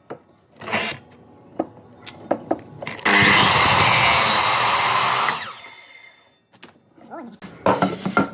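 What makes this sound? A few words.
miter saw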